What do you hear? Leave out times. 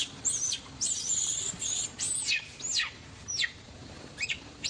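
Baby long-tailed macaque screaming in distress, over and over, as it is pulled at.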